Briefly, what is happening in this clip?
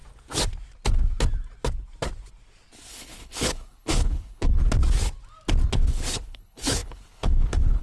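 A hand brushing and swiping across a 4Knines quilted bench seat cover to knock loose dirt out, in many quick irregular strokes with dull thumps mixed in.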